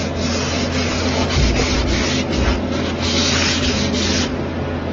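A cloth rag wiping stain onto a live edge ash board in quick back-and-forth strokes, a rhythmic rubbing hiss that stops near the end.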